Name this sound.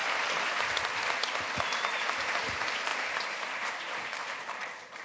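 crowd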